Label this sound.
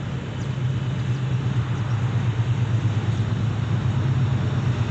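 diesel locomotive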